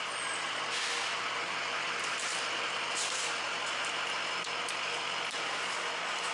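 Soda vending machines' refrigeration units running: a steady whooshing fan noise with a low hum under it, and two sharp clicks a little past halfway.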